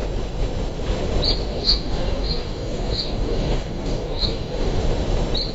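A small bird calling: six short, high chip notes at irregular intervals, starting about one and a half seconds in.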